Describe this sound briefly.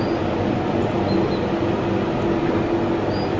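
Electric mountain railway train running past at a distance.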